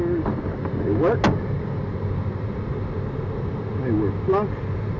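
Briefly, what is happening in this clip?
Steady rushing airflow noise in the cockpit of an LS4 sailplane gliding without an engine on its landing approach.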